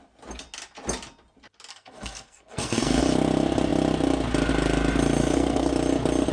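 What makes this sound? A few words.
motorcycle engine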